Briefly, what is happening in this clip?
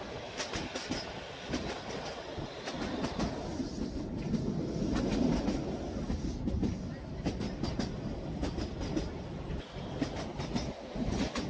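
Narrow-gauge passenger train running, its wheels clattering steadily over the rail joints, with wind rush, heard from an open coach window.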